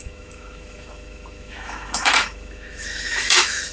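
Small metal-and-plastic parts handled by hand: a few light clicks, then two sharper knocks about two and three and a half seconds in, as a small switch with gold-plated contacts is set down on a wooden table.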